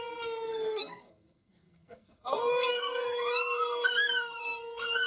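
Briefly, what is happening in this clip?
Two chihuahuas howling in high, wavering cries, joined by people holding long, steady howls. The howling comes in four long runs with short breaks between.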